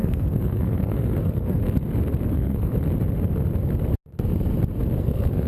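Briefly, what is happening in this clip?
Wind buffeting the microphone of a wing-mounted camera on a hang glider in flight: a steady low rumble of rushing air.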